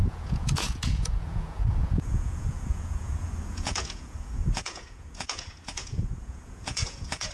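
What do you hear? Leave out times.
Daisy Model 74 CO2 BB rifle firing shot after shot, each a sharp pop.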